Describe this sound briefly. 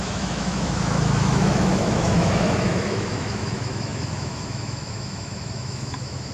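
A motor vehicle passing on a nearby road.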